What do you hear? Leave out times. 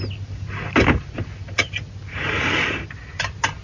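Camp gear being handled at a folding table.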